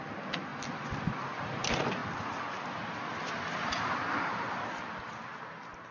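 The sliding side door of a VW T5 California camper van is unlatched and rolled open, with clicks from the latch and one sharp clunk about two seconds in as it reaches its stop. Underneath is a rush of noise that swells and then fades toward the end.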